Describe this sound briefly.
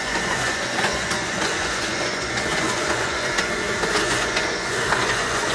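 Vertical slow juicer running, its auger grinding whole green apples with a steady motor hum and scattered small cracks.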